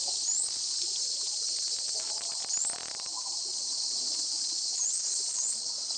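Outdoor nature ambience: a steady high hiss with a short, high rising chirp repeated about every two seconds.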